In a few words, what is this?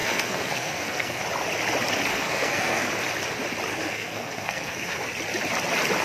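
waves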